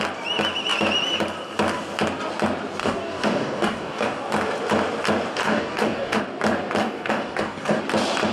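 Ice hockey fans beating a drum in a steady, fast rhythm of about four beats a second, with crowd voices underneath.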